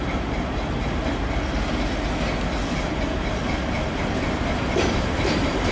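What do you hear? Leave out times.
SM31 diesel shunting locomotive running under power on the station tracks, its diesel engine and wheels on the rails giving a steady rumble.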